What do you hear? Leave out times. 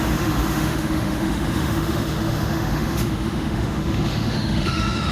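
Steady low drone of a boat's engine running in the harbour.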